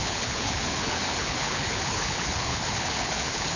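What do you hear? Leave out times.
Water-wall fountain: many thin streams falling down a stone wall into a shallow pool, making a steady, even splashing rush.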